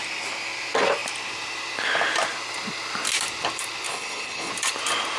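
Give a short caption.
Scattered sharp plastic clicks and taps, with a couple of soft rustles, as a phone is handled in a 3D-printed plastic clamp mount on a tripod.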